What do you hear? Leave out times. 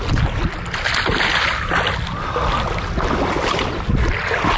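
Hooked smallmouth bass thrashing and splashing at the surface of shallow creek water as it is brought in, with several sharp splashes over a steady wash of noise.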